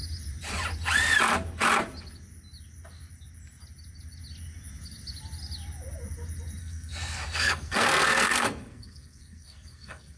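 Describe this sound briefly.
Cordless drill driving screws into wooden roof purlins.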